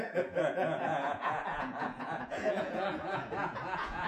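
Several men laughing together, their laughter overlapping without a break.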